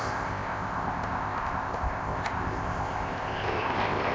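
Steady low outdoor rumble, with a single thump about one and a half seconds in and a sharp click just after.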